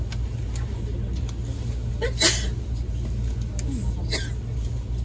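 Steady low hum of a Nankai 50000 series electric train, with a few brief squeaks that sweep down in pitch, about two and a half and four seconds in.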